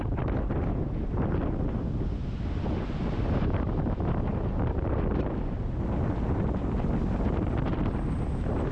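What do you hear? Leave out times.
Heavy wind noise buffeting the microphone: a loud, steady rumble that wavers slightly in strength throughout.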